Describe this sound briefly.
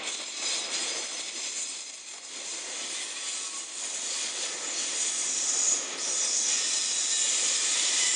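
A JR Freight EF210 electric locomotive hauling a long container freight train.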